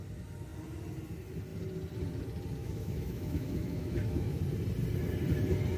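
KAI Commuter electric multiple-unit train running past on the far track: a steady low rumble of wheels on rail with a faint motor hum, growing a little louder near the end.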